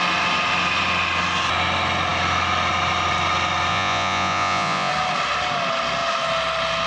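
Massey Ferguson 260 tractor's diesel engine running steadily under load, hauling a trolley piled high with sugarcane.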